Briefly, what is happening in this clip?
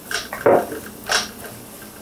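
Sliced red onions tipped from a glass bowl into a nonstick frying pan.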